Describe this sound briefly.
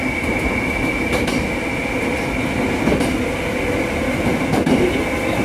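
Hankyu 6300 series electric train running, heard inside the passenger car.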